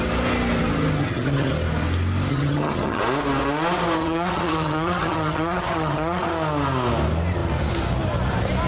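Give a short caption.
Car engine revved up and down several times.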